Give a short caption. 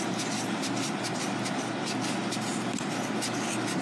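Soft rustling and scattered light clicks from fingers picking apart a yarn pom-pom.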